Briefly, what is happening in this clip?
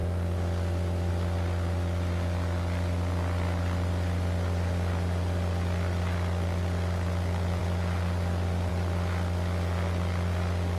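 Viking 130 four-cylinder aircraft engine running steadily at constant speed, driving a spinning propeller.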